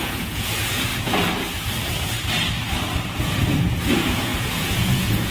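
Whole fish being tossed one at a time into plastic crates, a short wet slap about every second and a half, over a steady low rumble and hiss.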